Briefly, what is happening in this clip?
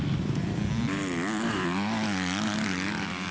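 Kawasaki KX450 four-stroke single-cylinder dirt bike engine being ridden hard, its pitch rising and falling with the throttle and gear changes.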